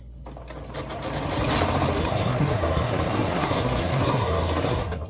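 Electric sewing machine stitching a seam to join two log cabin quilt blocks. It starts about half a second in, speeds up to a steady run, then slows and stops just before the end.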